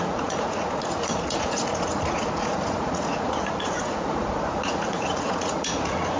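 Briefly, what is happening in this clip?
Metal spoon stirring a wet fuller's earth paste in a glass bowl.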